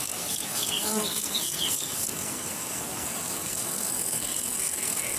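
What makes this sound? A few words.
insects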